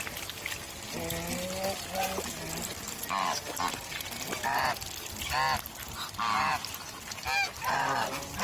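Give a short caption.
A flock of domestic geese honking.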